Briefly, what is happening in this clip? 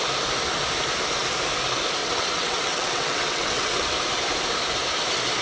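Steady rushing of flowing water, an even hiss and rumble that does not change.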